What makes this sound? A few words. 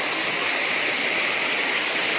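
waterfall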